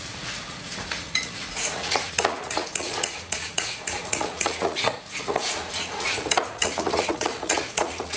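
A fork mashing ripe bananas in a bowl: quick, irregular clinks and scrapes of the fork against the bowl, starting about one and a half seconds in.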